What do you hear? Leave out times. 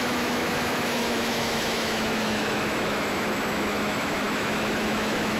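Electric motor and propeller of an E-flite Wildcat RC warbird in flight, heard from a camera on board with loud wind rush over the microphone. The propeller's tone holds steady and drifts lower in pitch a few times as the throttle changes.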